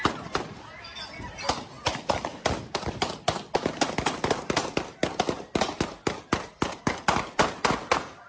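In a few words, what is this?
bangs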